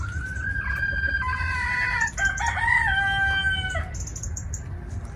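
A rooster crowing: one long crow of several drawn-out notes, rising at the start and lasting about four seconds.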